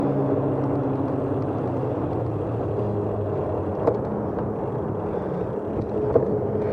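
Steady street and road noise with a low engine-like hum, heard from a moving bicycle. Two sharp clicks cut through it, a little over two seconds apart.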